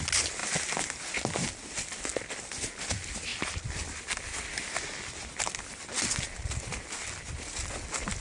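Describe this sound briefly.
A horse walking through dense brushwood and young spruce: irregular snaps and crackles of twigs and dry forest litter under its hooves, with branches brushing past.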